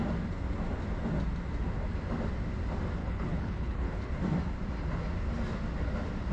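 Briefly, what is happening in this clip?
Keio Sagamihara Line electric train running between stations: a steady rumble of wheels on rail with scattered short clicks.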